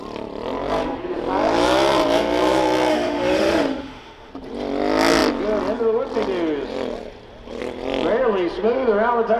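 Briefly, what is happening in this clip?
Side-by-side UTV engine revving hard and backing off again and again as it runs a dirt obstacle course.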